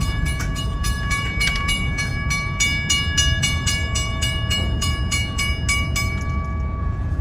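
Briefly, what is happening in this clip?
Freight train of covered hopper cars rolling past with a steady low rumble.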